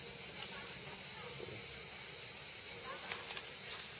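Steady, high-pitched chorus of insects buzzing without a break, with a few faint clicks about three and a half seconds in.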